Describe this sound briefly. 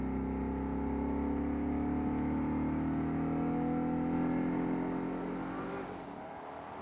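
Ford Mustang's naturally aspirated V8 running as the car approaches and passes, its pitch slowly rising as it grows louder.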